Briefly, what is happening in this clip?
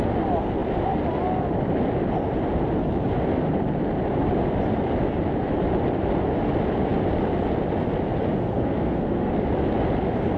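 Steady, loud rush of airflow on the microphone of a camera mounted on a hang glider's wing in flight, a dense low-pitched noise that hardly changes.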